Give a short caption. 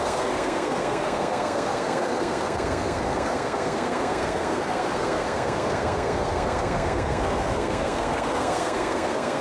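Steady rush of river water flowing over rocks, an even, unbroken sound.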